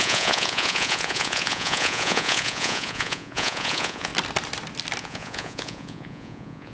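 Crumpled packing paper crinkling and rustling as a jar is unwrapped from it, a dense crackle with a short pause midway that dies away about five and a half seconds in.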